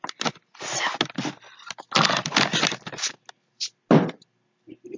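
Handling noise from a laptop and its webcam being picked up and moved close to the built-in microphone: a run of knocks, taps and scrapes, thickest in the middle, ending with a single heavier thump a little after four seconds.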